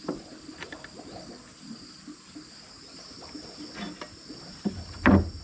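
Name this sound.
hand saw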